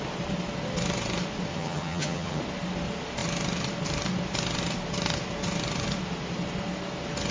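Laser welder firing in several short bursts of crackling hiss as filler wire is fused into an aluminum mold, most of them clustered in the middle, over a steady machine hum.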